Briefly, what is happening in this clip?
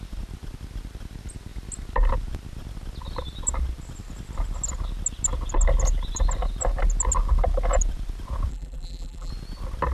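Knocks, taps and scrabbling as a small tit lands on a wooden feeder tray and picks through the seeds and peanuts right by the microphone.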